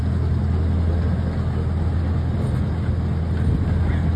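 A tour train's engine running steadily as the train rolls along, heard from aboard as an even low hum.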